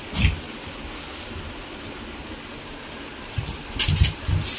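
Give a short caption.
A kitten playing roughly on a padded bed cover.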